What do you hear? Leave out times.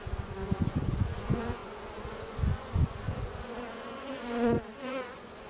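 Honeybees buzzing at a hive entrance during a nectar flow: a steady hum of busy forager traffic, with single bees flying close past and their pitch wavering.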